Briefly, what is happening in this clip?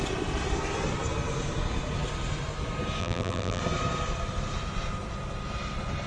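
Droning of a propeller aircraft engine passing overhead over a steady rumble.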